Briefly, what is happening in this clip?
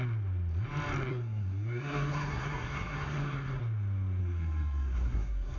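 Yamaha KT100 100cc two-stroke kart engine heard from on board the kart.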